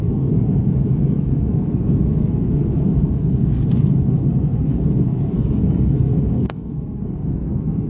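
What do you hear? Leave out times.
Steady low rumble of an Airbus A330's engines and rushing air, heard from inside the cabin during the climb after take-off.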